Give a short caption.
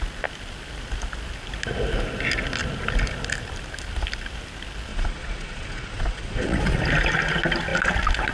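Scuba breathing heard underwater.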